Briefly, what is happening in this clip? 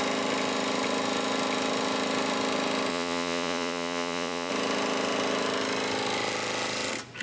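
Programmable industrial sewing machine running steadily at speed in bobbin-winder mode, spinning the bobbin winder to fill a bobbin.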